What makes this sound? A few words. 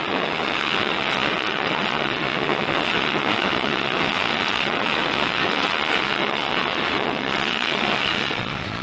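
passenger train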